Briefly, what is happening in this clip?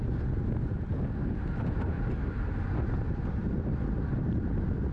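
Steady wind rush on a camera microphone carried at bicycle racing speed: a constant loud rumble with faint steady tones above it.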